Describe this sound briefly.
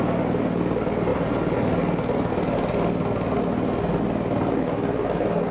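Helicopter rotor and engine noise, loud and steady.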